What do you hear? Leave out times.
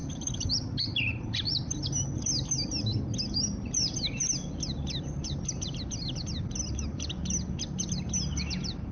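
White-eye (pleci) twittering a rough, rapid 'ngeriwik' chatter, dense runs of quick high chirps. It is a challenging call meant to provoke rival white-eyes into answering.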